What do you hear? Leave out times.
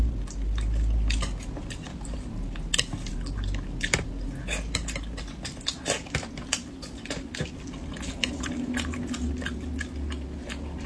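Close-miked eating: a person chewing and biting food, with many short clicks throughout and occasional clinks of utensils against a dish.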